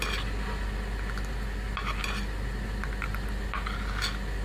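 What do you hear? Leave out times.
Metal spoon stirring a thin flour-and-water slurry in a stainless-steel bowl, with scattered sharp clinks as the spoon hits the bowl's sides.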